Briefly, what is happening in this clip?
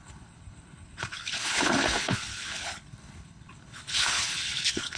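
Rice plants rustling and shallow muddy paddy water sloshing as hands grope between the stalks picking up freshwater snails.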